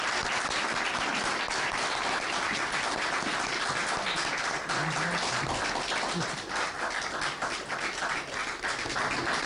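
Audience applauding: dense clapping that starts at once, thins somewhat past the middle, and picks up again with sharper single claps near the end.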